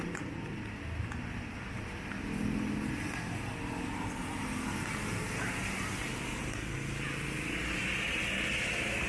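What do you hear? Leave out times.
Busy road traffic: car and motorcycle engines running and passing, with a steady hiss of tyres that swells as a vehicle goes by.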